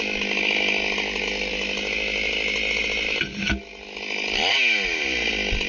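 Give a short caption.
Stihl MS 461 two-stroke chainsaw, ported with a reshaped combustion chamber, cutting at full throttle, its pitch wavering under load.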